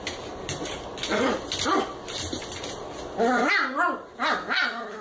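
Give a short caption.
Small dogs at play, an American Eskimo puppy and a Chihuahua mix.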